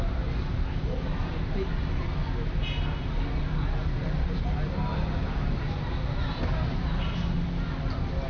in the park, Many old people, Use a variety of different languages in conversation
Zhudong Township, Hsinchu County, Taiwan, 17 January, 11:24